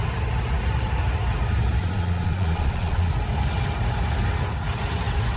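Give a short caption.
Freight train cars rolling past on the rails: a steady, heavy rumble of wheels on track.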